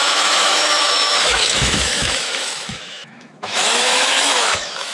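Chainsaw running at high speed, cutting wood. About one and a half seconds in it drops off, a few low thuds follow, and the saw revs briefly again about four seconds in.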